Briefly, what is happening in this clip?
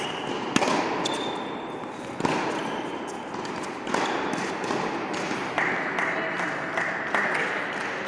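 Tennis ball being hit and bouncing on an indoor hard court.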